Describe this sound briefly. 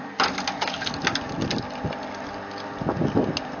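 A 220 V, 4 kW electric hydraulic log splitter runs with a steady motor-and-pump hum while its ram presses a log into the wedge.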